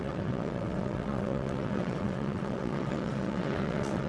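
SMW machine-room-less traction elevator running: a steady mechanical hum with a constant low drone and no change in pitch.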